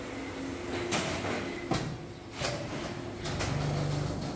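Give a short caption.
TPM10000G concrete block machine running through its moulding cycle.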